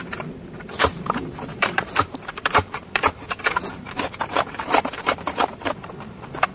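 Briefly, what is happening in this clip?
Steel clamshell post hole digger being worked in a hole.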